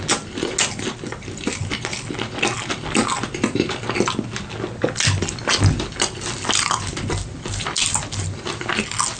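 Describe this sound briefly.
Close-miked eating: a crisp hash brown patty with melted cheese being torn, bitten and chewed, with many small crunches and wet mouth clicks.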